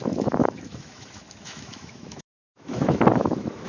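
Wind buffeting the microphone, then the sound cuts out briefly and returns as a small boat running over choppy water, with wind noise and water rushing along the hull.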